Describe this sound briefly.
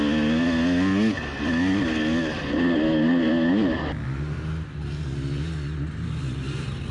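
Dirt bike engines revving hard through a race, pitch repeatedly climbing and dropping with throttle and gear changes.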